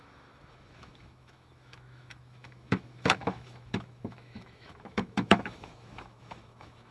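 Garden fork being worked into horse manure in a galvanised metal raised bed: a run of sharp knocks and scrapes starting about two and a half seconds in and easing off about three seconds later, over a faint steady hum.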